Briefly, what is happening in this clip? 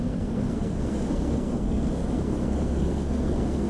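Briggs & Stratton LO206 four-stroke single-cylinder kart engine at race speed, heard on board the kart, its pitch rising and falling as it revs through the corners.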